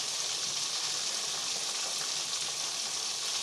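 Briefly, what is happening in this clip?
Chicken pieces deep-frying in hot oil in a pot, a steady sizzle throughout.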